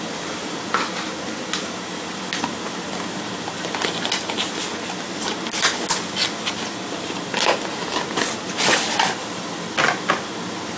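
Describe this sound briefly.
Hands handling an iPod Shuffle dock and its plastic packaging: scattered small clicks, taps and light rustles of plastic.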